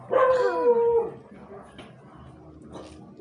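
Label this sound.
rooster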